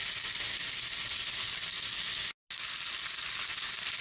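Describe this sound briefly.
Sliced onions, peppers and green chillies sizzling steadily in hot oil in a very thin iron pan as they soften over high heat, with a wooden spatula stirring and scraping the pan now and then.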